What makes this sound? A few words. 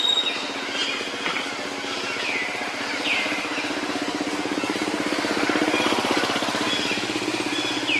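vehicle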